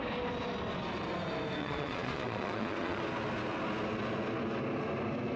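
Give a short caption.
Bombardier CRJ900 regional jet climbing out after take-off, its two rear-mounted GE CF34 turbofans at take-off/climb power.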